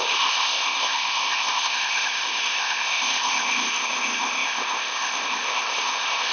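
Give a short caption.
Large sawmill band saw running with a steady whine and hiss as a wooden plank is fed through its blade.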